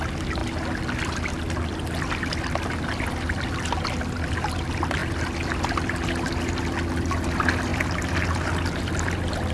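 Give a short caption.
Creek water running and trickling past an edge of ice, a steady bubbling wash with a faint low hum underneath.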